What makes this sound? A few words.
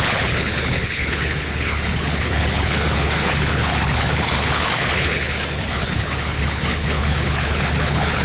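fairground ride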